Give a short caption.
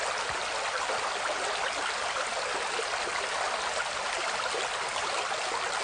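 Steady rush of running water, like a stream.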